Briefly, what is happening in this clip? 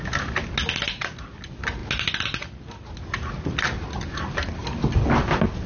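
Irregular clicks and knocks of clocks being handled as a folding travel alarm clock's hinged case is opened and closed.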